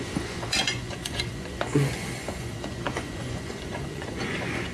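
A small metal pin being worked through the aligned metal levers of a massage chair's foot ottoman linkage, giving a few sharp metallic clicks and clinks. The loudest comes about three-quarters of a second in.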